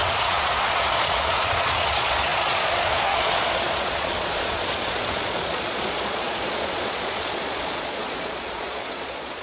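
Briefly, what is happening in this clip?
Model train running on the layout's track, here a model Class 52 Western diesel hauling maroon coaches: a steady rumble of wheels on rail.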